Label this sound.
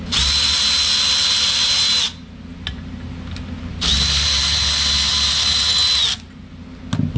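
power tool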